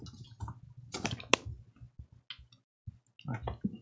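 Papers handled close to a podium microphone: a few faint scattered clicks and rustles, the sharpest about one and a half seconds in, over a low steady hum.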